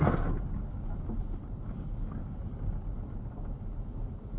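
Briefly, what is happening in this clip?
Chevrolet Camaro crawling up a gravel driveway, heard from inside the cabin: a low engine-and-road rumble with tyres crunching over gravel, and a few louder crunches or bumps along the way.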